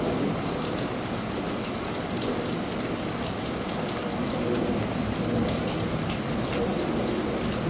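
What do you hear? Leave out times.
A steady pattering noise like light rain.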